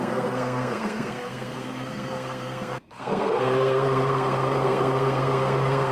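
Handheld stainless-steel immersion blender running steadily in a glass measuring jug, blending coffee, milk and avocado. It cuts out suddenly a little past halfway, then starts again with a short rising whine and runs slightly louder.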